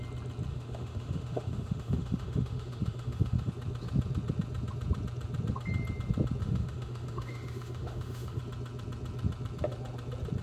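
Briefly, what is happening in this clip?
Steady low mechanical hum.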